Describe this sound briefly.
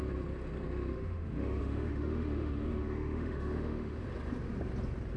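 Motorcycle engine running as the bike is ridden along a dirt track.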